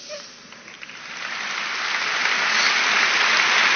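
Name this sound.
applause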